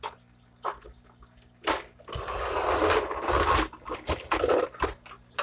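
Handling noises: a few light clicks and knocks, a sharp knock about one and a half seconds in, then about a second and a half of rustling, followed by another run of clicks and knocks.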